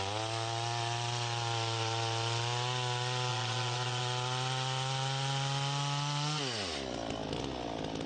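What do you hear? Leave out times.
Oleo-Mac GSH 510 two-stroke petrol chainsaw running at high revs while cutting through large logs.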